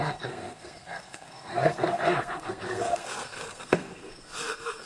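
Crickets chirping faintly and steadily in a quick regular rhythm, with soft handling and squeezing sounds as white glue is drawn in lines from a squeeze bottle onto a cardboard box. A single sharp click comes about four seconds in.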